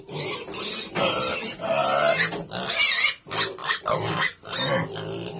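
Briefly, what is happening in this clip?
Piglets grunting in a run of short calls with brief pauses.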